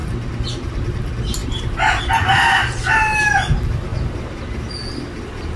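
A rooster crows once, a single call of nearly two seconds starting about one and a half seconds in, its pitch dipping slightly at the end. A few faint clicks come before it.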